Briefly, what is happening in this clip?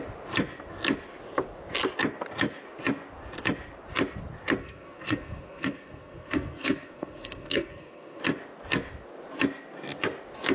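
Chef's knife chopping vegetables on a wooden cutting board.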